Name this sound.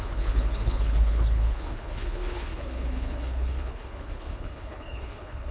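rumble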